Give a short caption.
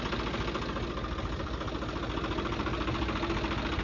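Tractor diesel engine running steadily close by.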